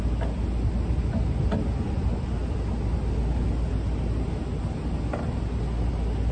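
Steady wind rumble on the microphone, with a few faint metal taps from a hammer driving a V-belt pulley onto an electric motor's shaft.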